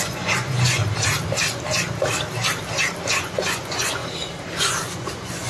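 Spatula stirring and scraping a thick besan barfi paste around a nonstick kadhai: faint, even strokes, about two or three a second.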